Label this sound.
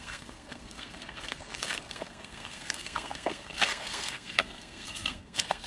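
footsteps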